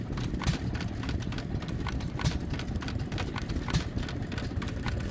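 A 1920s ARCO Type GH 2 hp hit-and-miss engine running at governed speed, giving a sharp firing bang about every second and a half, four in all. Fainter mechanical clicking comes between the firings while it coasts. The widely spaced firings are the sign of hit-and-miss governing: the engine fires only when its speed drops below the set speed, and it coasts with the exhaust valve held open in between.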